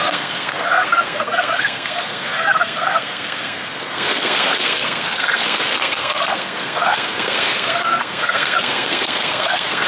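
A chorus of Ezo brown frogs (Rana pirica) calling at their breeding pond: short, quick croaks in bouts, several frogs overlapping. Two rushing swells of noise come about three and a half and eight seconds in.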